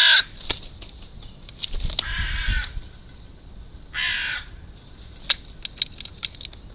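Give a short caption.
Crow cawing in separate harsh calls.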